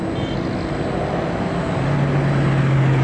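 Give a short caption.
EMD diesel-electric locomotive hauling a passenger express, its diesel engine running as it approaches.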